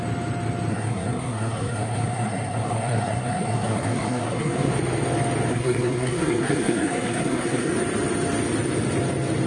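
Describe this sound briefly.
Narrow-gauge ZDM diesel locomotive's engine running with a steady drone and a high whine that slowly rises in pitch as the train gets under way.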